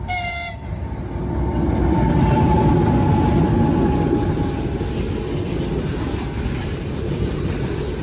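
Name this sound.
passenger train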